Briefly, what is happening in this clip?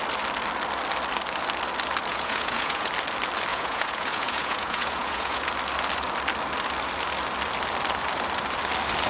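Rain falling on an umbrella held close overhead: a steady hiss dotted with many small ticks of drops.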